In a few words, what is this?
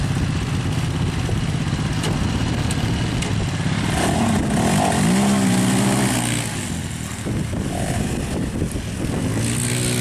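ATV engine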